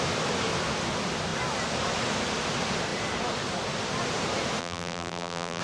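Steady shoreline ambience: an even hiss of wind and small waves breaking.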